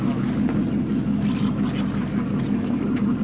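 Boat engine running steadily, a constant low hum, with the water and wind noise of the open lake around the hull.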